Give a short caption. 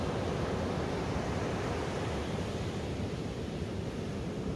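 Ocean surf.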